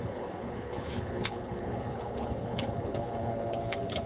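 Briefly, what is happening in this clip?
Keys jangling and clicking against a 12 oz aluminium beer can as a hole is punched in its side to shotgun it. The clicks are irregular and short, over a steady low hum.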